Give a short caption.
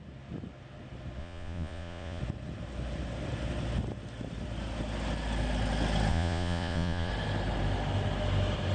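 DB class 605 ICE TD diesel multiple unit passing close by, its underfloor diesel engines droning with steady engine tones over the rumble of the wheels.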